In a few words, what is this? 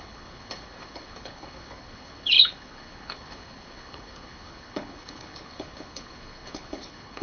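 budgie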